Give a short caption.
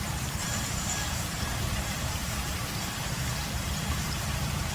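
Steady outdoor background noise: a low rumble under a hiss of trickling stream water.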